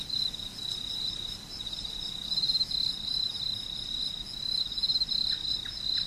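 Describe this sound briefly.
Crickets chirping in a steady chorus: a continuous high-pitched pulsing trill from more than one singer.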